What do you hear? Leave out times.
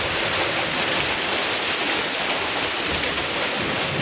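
A steady, even hiss with no distinct knocks or voices in it.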